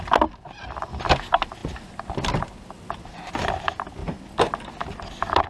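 Knocks and clatters from a Fleetwood Flair motorhome's entry door and steps as someone climbs out, ending near the end with two solid thuds as the door is pushed shut on its latch.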